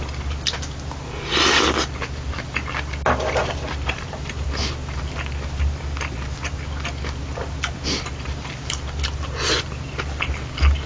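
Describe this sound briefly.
Close-up eating sounds of army stew with ramen noodles: wet chewing, a few short slurps of noodles and broth, and light clicks of wooden chopsticks and a wooden spoon.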